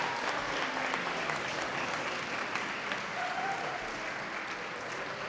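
Audience applause, faint and dying away steadily.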